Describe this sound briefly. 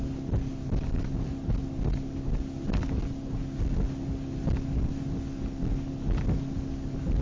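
Motorboat engine running steadily at speed as the boat crosses choppy sea, with wind buffeting the microphone and a few thumps as the hull hits the chop.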